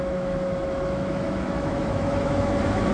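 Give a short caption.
EP09 electric locomotive pulling away and drawing near, its steady electric whine stepping up slightly in pitch a few times as it accelerates and growing steadily louder.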